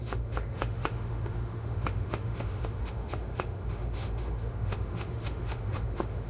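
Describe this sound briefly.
Paper being handled at a craft table: a run of quick, light, irregular taps and rustles of paper and card, over a steady low hum.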